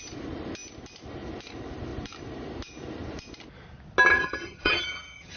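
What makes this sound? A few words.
hammer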